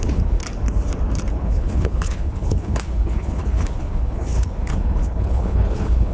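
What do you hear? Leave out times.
A deck of divination cards being shuffled and handled by hand: a dense run of short card clicks and rustles over low handling rumble.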